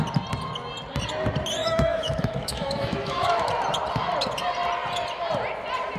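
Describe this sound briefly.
Live game sound from a basketball court: a basketball bouncing on the hardwood floor, with voices echoing in the gym.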